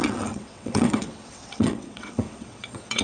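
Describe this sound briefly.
A steel C-clamp being handled and fitted over a brake caliper, with sharp metal clicks, knocks and scrapes.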